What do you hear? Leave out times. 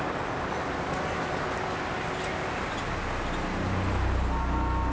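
Road traffic noise.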